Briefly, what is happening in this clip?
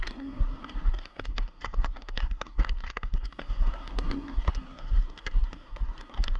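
Raindrops ticking fast and irregularly on an action camera's housing, over the low rhythmic thuds of walking footsteps on wet sand.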